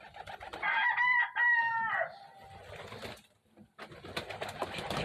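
A baby pigeon (squab) gives one high, drawn-out squeal about half a second in, lasting over a second. Near the end comes a stretch of rustling as the squab is handled in its nest bowl.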